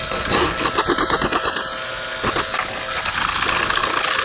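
Hand file scraping on a worn, burred steel electric-motor shaft to clean it up, in a run of quick short strokes. Partway through comes one sharp clack, then a steadier rubbing on the metal.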